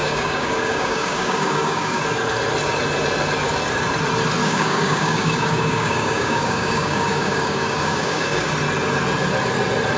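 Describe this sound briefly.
Counter-rotating brush (CRB) carpet machine running steadily, its electric motor driving two brushes spinning in opposite directions to agitate the carpet fibres. A steady motor hum with a constant whine throughout.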